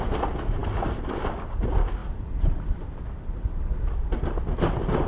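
Sped-up demolition noise: quick, irregular clattering and scraping bursts of debris as the brick depot is torn down.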